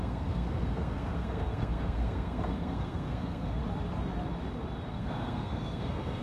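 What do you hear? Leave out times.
Steady low rumble of an inclined moving walkway (travelator) running, with a faint high steady whine above it.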